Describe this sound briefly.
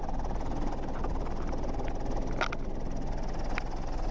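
Jump aircraft's engine droning steadily inside the cabin.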